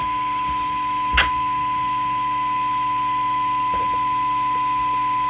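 Steady test tone from the speaker of a Realistic TRC1008 CB walkie-talkie: the signal generator's modulation tone being received during receiver alignment, with the volume turned down. A single short click about a second in.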